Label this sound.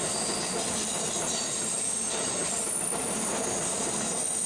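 train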